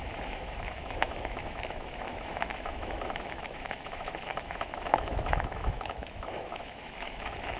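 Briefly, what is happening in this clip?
Mountain bike tyres rolling over a dry dirt trail strewn with leaves and twigs, a steady crackling hiss with scattered clicks and rattles.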